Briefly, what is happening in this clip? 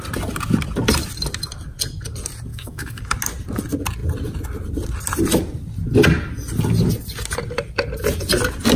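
Scattered small plastic clicks and knocks of ignition coils being seated and their wiring connectors pushed on and clicked home, locking tabs pressed in.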